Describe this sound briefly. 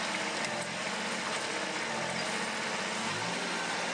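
Tractor diesel engine running under hydraulic load.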